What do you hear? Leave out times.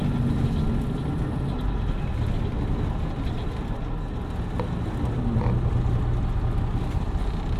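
Cummins ISM diesel engine of an MCI D4505 motor coach running.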